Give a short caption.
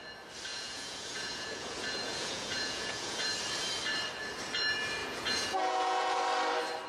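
Diesel freight locomotive's multi-note air horn sounding repeated blasts as a BNSF train passes close by.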